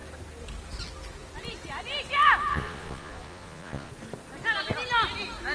Pernambuco, Montevideo, Departamento de Montevideo, Uruguay - Montevideo - Uruguay - Stade du Cerro
Montevideo - Uruguay
Stade du quartier du Cerro
Entrainement de football - Ambiance
18 October, 15:00